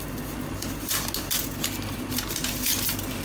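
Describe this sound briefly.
Small clicks and crinkles of hands handling an iPad power adapter and its cardboard box tray.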